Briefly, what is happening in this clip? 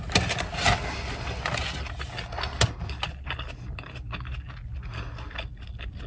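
A person chewing a gyro sandwich close to the microphone: irregular small wet smacks and crunches over a steady low hum.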